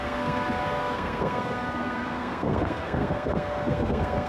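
A steady machinery hum with several steady tones from the cargo ship, then about two and a half seconds in, wind starts buffeting the microphone in gusts as the steel deck door opens to the outside.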